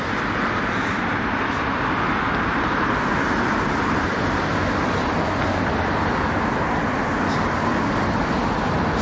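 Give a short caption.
Road traffic.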